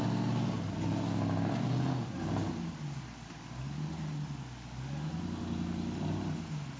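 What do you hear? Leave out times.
Off-road 4x4's engine revving up and down again and again.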